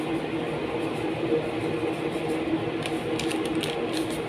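A steady low hum and hiss, with a few light clicks of a metal spoon against an aluminium cooking pot about three to four seconds in as powdered soup mix is stirred into the simmering broth.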